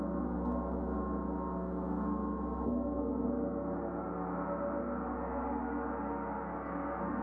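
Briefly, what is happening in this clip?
A gong kept sounding continuously, a dense, steady wash of many overlapping held tones with no distinct strikes.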